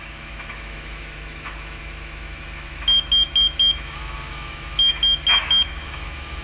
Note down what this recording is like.
At the local civil protection and fire brigade department. Starting with the sound of a vibrating mobile messenger that receives an alarm message. Followed by different sounds and signals that are typical for the work at this operations center. Thanks a lot to Zenterchef Marc Portzen for his support to record these sounds. You can find more informations about the centre d' ìntervention here: Hosingen, Einsatzzentrum, Signale und Alarmgeräusche, Im regionalen Erste-Hilfe- und Feuerwehrzentrum. Zunächst das Geräusch eines vibrierenden mobilen Meldegeräts, das eine Alarmmeldung erhält. Gefolgt von anderen Geräuschen und Signalen, die typisch für die Arbeit in diesem Einsatzzentrum sind. Vielen Dank an den Chef Marc Portzen für seine Unterstützung für die Aufnahme dieser Geräusche. Hosingen, centre d'intervention, signaux et bruit d'une alame, Au service local de protection civile et de lutte contre les incendies.